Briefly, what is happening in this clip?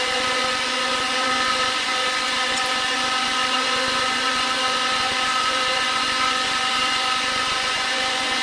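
A small motor running steadily with a constant-pitched whine that never changes speed or load.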